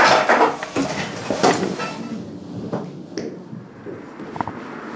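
A few short, sharp clicks and knocks, bunched in the first two seconds with one or two more later, then quiet room tone.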